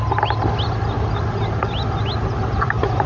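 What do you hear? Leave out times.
Birds chirping with many short, quickly rising calls, over a steady low hum from the approaching WDP4D diesel locomotive's engine.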